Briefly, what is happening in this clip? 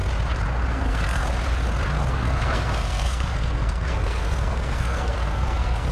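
Heavy-duty tow truck's diesel engine running steadily, a low drone with a wash of road-like noise over it.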